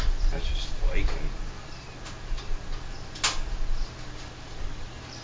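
A few sharp knocks from the sheet-metal body of a 1962 Willys wagon as it is shifted by hand, the loudest about three seconds in, over a steady low hum.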